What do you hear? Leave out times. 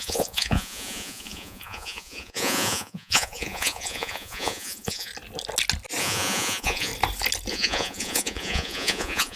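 Close-miked sounds of a person eating black-bean-sauce noodles (ganjjajang): wet chewing and smacking clicks.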